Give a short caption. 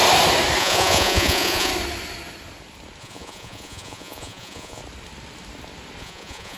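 A train running through at speed, hauling two new Merseyrail Class 777 electric units.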